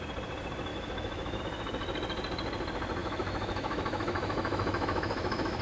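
Diesel locomotive hauling coaches as it approaches, its engine running under power with a rapid pulsing beat and a high whine that rises steadily in pitch, both growing louder.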